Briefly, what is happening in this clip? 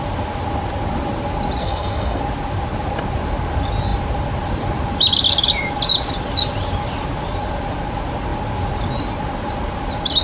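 European robin singing.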